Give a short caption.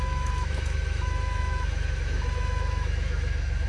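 Cold start of a Jeep Wrangler Rubicon's 4.0-litre inline-six after sitting overnight.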